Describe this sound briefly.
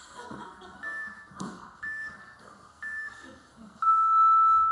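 Workout interval timer counting down.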